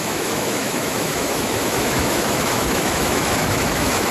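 Heavy rain pouring down in a storm: a dense, steady hiss that grows a little louder toward the end.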